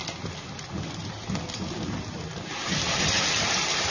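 Battered fish deep-frying in hot oil in a wok, with scattered crackles and pops. About two and a half seconds in, a second battered piece goes into the oil and the sizzling swells suddenly to a loud, steady hiss.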